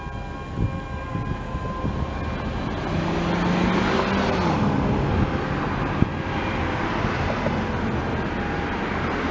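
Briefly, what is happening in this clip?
Freight train rolling slowly through a rail yard.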